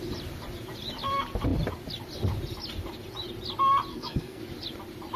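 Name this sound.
chicken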